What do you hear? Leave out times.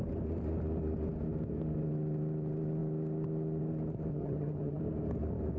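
Yamaha MT-09's inline three-cylinder engine through a Yoshimura R55 slip-on exhaust, ridden on the road. It holds a steady cruise.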